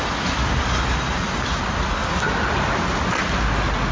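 Low steady outdoor rumble of traffic around a parking lot, with one sharp click a little past three seconds in.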